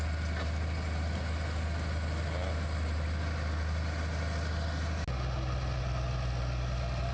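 Komatsu D41P crawler bulldozer's diesel engine running loud and steady while it pushes earth with its blade; about five seconds in there is a brief dropout and the engine note changes abruptly.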